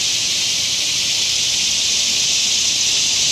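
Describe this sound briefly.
Cicada chorus: a noisy, steady, high-pitched buzz that holds level throughout.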